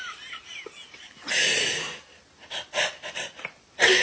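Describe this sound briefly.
A person laughing with wheezing, breathy gasps.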